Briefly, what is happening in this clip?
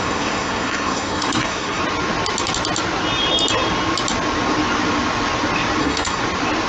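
Scattered clicks of a computer mouse, often in quick press-and-release pairs.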